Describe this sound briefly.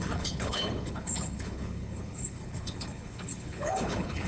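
Steel spanners clinking and knocking against the nuts and bolts of a truck chassis clamp as they are turned and tightened.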